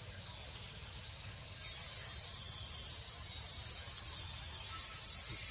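A steady, high-pitched drone from a chorus of insects, with a low rumble underneath.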